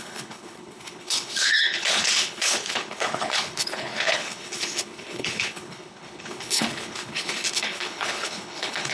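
A paper envelope being handled and torn open, with irregular crinkles and crackles, a cluster of sharper paper crackles about one and a half to two and a half seconds in, and a longer sliding rustle near the end as the card is drawn out.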